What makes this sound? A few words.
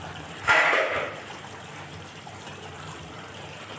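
cooking pan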